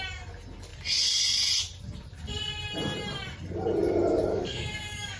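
Rottweiler puppies whining in short high-pitched cries that drop slightly in pitch, three or four times. A loud hissing burst lasting under a second comes about a second in.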